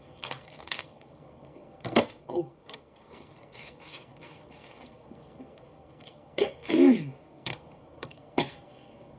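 Snow crab legs cracked and snapped apart by hand, a series of sharp shell cracks and clicks, with wet sucking of the meat from a leg. About six and a half seconds in, a short cough is the loudest sound.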